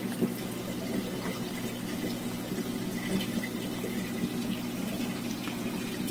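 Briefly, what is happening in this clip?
Aquarium filtration running: a steady low pump hum with trickling, dripping water, faint.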